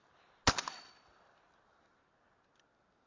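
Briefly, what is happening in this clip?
Armsan 612 semi-automatic shotgun fired at a flushed duck.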